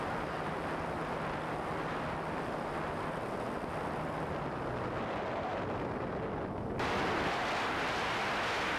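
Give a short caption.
YS 115 FZ-S supercharged single-cylinder four-stroke model aircraft engine, first spun with an electric starter.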